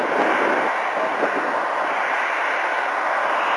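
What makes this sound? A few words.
jet engine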